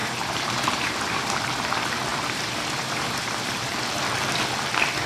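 Pork and its sauce simmering steadily in a nonstick wok, an even bubbling crackle, as dark brown sugar is added and stirred in.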